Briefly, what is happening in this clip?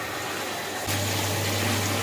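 Tap water running into a metal pot and splashing into a stainless-steel sink while rice is being washed in the pot by hand.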